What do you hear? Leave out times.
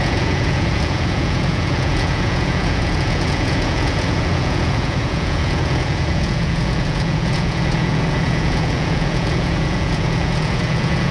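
1947 Aeronca Champ's engine and propeller droning steadily in cruise flight, heard inside the cabin. A loud, even hum with no change in power.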